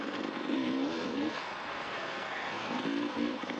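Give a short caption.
Beta 300RR two-stroke enduro motorcycle's engine running under way, its revs rising and falling.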